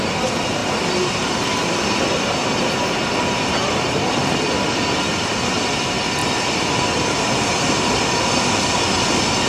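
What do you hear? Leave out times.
Steady city street ambience: a continuous hum of distant traffic.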